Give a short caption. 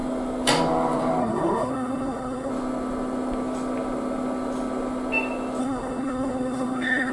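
Steady hum of the hp Vectra 486 PC's fan and power supply.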